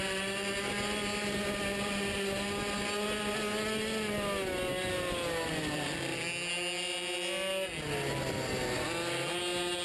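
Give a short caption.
Onboard sound of a racing minibike's small engine at high revs, its pitch climbing steadily as it accelerates and dropping sharply several times as the throttle is closed for corners.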